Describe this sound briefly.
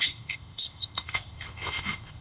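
Steady high-pitched insect drone from the surrounding forest.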